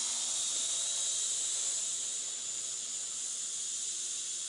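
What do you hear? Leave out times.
Huajun W606-3 quadcopter in flight.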